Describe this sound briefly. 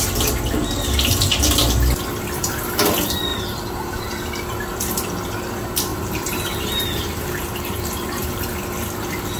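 Tap water running into a stainless-steel sink while a glass vase and plant stems are rinsed, with a few sharp knocks of glass against the sink. Birds chirp faintly several times in the background.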